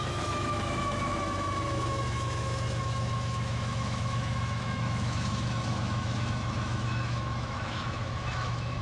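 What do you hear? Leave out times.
Empty Union Pacific coal hoppers rolling by with steady wheel-on-rail noise and high wheel squeal.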